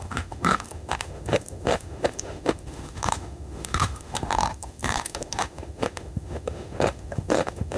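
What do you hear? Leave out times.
A person biting and chewing pieces of white chalk.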